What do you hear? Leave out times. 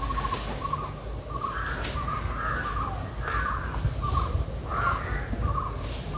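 A bird calling from the trees.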